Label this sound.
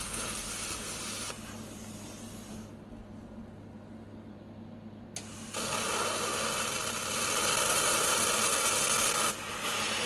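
plasma cutter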